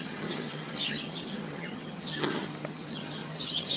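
Small birds chirping in short high calls, scattered through, with the strongest about two and a half seconds in.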